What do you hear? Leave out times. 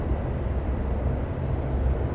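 Boeing 787-10 airliner's turbofan engines at climb power just after takeoff: a steady low rumble that slowly fades as the jet climbs away.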